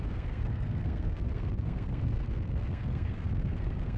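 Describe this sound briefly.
Heavy wind buffeting on the camera's built-in microphone at riding speed, with the Honda VFR750F's V4 engine faintly underneath.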